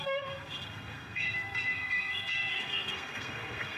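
Steady road-traffic noise with vehicle horns. One short, lower honk comes just after the start, then a string of short, higher beeping toots in the middle.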